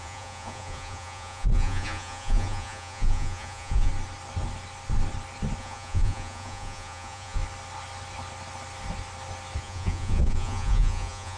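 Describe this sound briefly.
Irregular dull thuds of computer keyboard keystrokes over a steady electrical hum.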